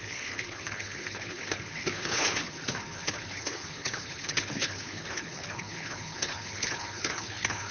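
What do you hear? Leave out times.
Automatic horizontal rolling labeling machine running: a steady hum under rapid clicking and ticking from the mechanism.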